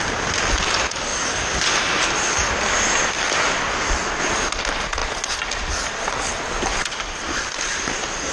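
Ice hockey skates scraping and carving on rink ice in a steady hiss, broken by many sharp clacks of sticks hitting the ice and the puck.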